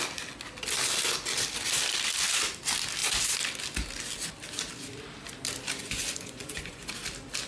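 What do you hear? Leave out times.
Thin tissue paper crinkling and rustling as it is pressed, crumpled and folded around the edges of a canvas, in two stretches of crackly handling noise with a quieter spell in between.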